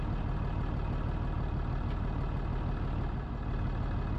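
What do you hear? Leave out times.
A Massey Ferguson 35 tractor engine running steadily while powering a hydraulic side-arm hedge trimmer.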